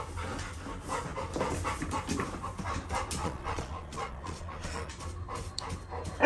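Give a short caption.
Labrador retriever panting in a quick steady rhythm.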